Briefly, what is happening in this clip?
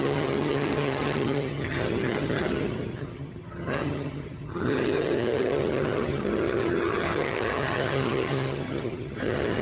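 Monster truck's supercharged V8 engine running loud.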